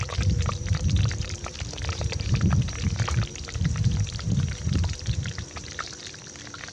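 A whole chicken deep-frying in a wok of hot oil, the oil sizzling and crackling with many small pops. Hot oil is ladled and poured over the bird with a metal spoon, splashing back into the wok.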